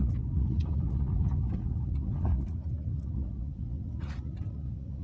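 Car's engine and road rumble heard from inside the cabin as it drives along, a steady low drone with faint scattered clicks over it.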